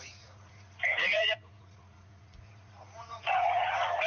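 Steady low electrical hum in a pause of a relayed police-radio recording, broken about a second in by one short, loud, high-pitched cry, with voices resuming near the end.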